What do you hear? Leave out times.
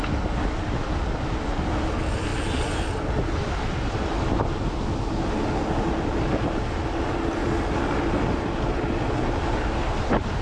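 Wind rushing over the microphone and tyres rumbling on asphalt while riding an electric mountain bike.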